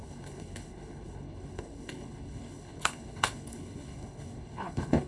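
A few sharp clicks and squirts from a plastic ketchup squeeze bottle being squeezed over chicken drumsticks in an aluminium foil pan, ending with a louder click and thump a little after four and a half seconds in, over a low steady hum.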